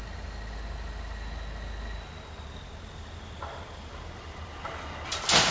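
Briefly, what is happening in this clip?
Heavy diesel demolition machinery working.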